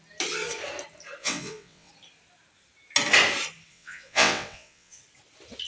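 Perforated steel skimmer scraping and knocking against a steel kadai of frying oil as fried sev is stirred and lifted out, in about four short scrapes, the loudest about three seconds in.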